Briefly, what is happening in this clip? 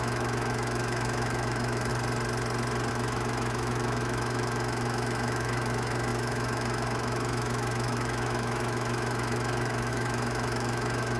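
Film projector running steadily: an even mechanical whir with a constant low hum, unchanging throughout.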